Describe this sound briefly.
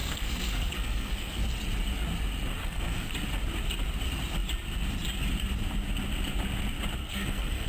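Steam-hauled train of passenger coaches rolling past, with a steady rumble and occasional clicks of wheels over rail joints.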